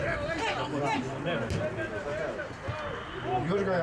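Footballers and spectators shouting and calling across an open pitch, with one sharp thud of a football being kicked about halfway through.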